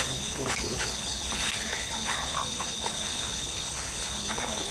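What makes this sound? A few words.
crickets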